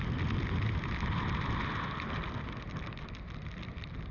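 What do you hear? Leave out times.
Strong wind buffeting an action camera's microphone over the rush of choppy water.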